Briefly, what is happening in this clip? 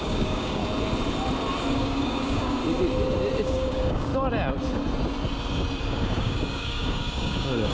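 Cake Kalk& electric motorcycle running along city streets: a pitched motor whine over wind and road rumble.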